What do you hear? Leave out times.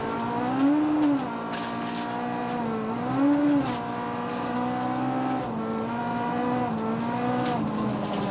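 Rally car engine heard from inside the cabin at speed on a gravel stage, its pitch climbing and dropping again and again as the driver works through the gears. Short clatters sound now and then over the engine.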